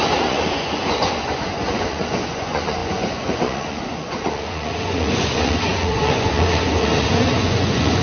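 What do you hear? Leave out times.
Electric commuter train on the Keikyu line running past at close range, its wheels squealing steadily.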